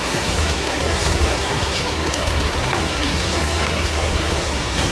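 A burning timber-roofed building crackling and popping, a steady noisy hiss scattered with small cracks, over a constant low rumble; one sharper crack about two and a half seconds in.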